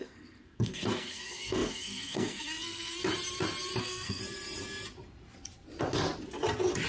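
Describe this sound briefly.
Rusty diecast model car being taken apart by hand: small metal parts click, tap and scrape against each other and the tabletop.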